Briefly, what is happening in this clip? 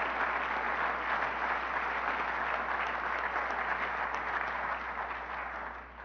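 Applause.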